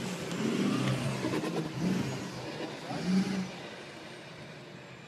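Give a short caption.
Off-road 4x4 pickup engine revving in repeated bursts under load as the truck climbs and scrabbles over dirt and roots.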